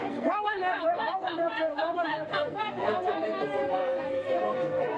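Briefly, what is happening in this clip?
Crowd of people talking and calling out at once, many overlapping voices.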